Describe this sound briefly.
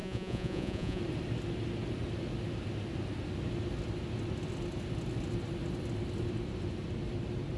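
Car wash air dryer blowers running, a loud steady rush of air with a deep hum, heard from inside a minivan.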